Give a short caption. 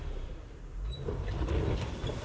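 Jeep Wrangler JK engine pulling steadily up a rocky climb, with tires on 35-inch rubber crunching and knocking over loose rock.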